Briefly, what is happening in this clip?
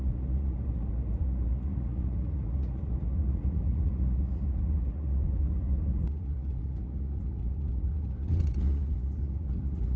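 Steady low rumble of road and engine noise inside a moving motorhome's cab.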